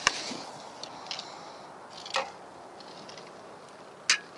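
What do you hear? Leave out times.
Scattered sharp clicks and knocks from a carbon fishing pole and its tackle being handled.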